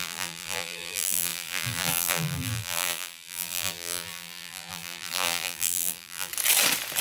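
Bubble wrap crinkling and rustling as it is cut with scissors and pulled apart, with a few sharp crackles and the tearing of plastic packing tape.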